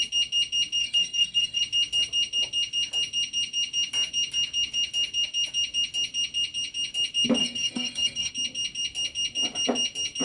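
Electric fence alarm siren sounding a rapidly pulsing high-pitched beep, about five beeps a second, set off because the Nemtek Wizord 4 energizer senses no return on the fence, a fence fault. It cuts off suddenly near the end, with a few short knocks of handling at the energizer in the last seconds.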